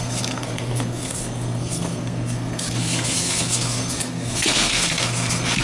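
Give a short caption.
Parchment paper and packaging crinkling and rustling as a rolled sheet of store-bought puff pastry is opened and unrolled flat.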